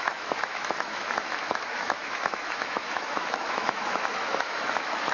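Large audience applauding steadily: a dense stream of many overlapping hand claps.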